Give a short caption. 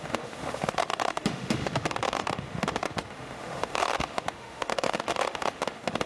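Fireworks display: a continuous barrage of rapid bangs and crackling from aerial shells and fountains, with no pause.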